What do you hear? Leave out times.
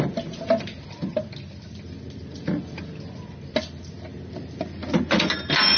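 Scattered metallic knocks and clinks as a cast-aluminium water pump is worked loose by hand from a Mitsubishi L300 diesel engine.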